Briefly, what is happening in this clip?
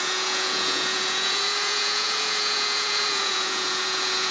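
A cheap, ungeared electric drill running steadily at high speed with a constant whine, spinning a 3D-printed frother in water and detergent to whip it into foam.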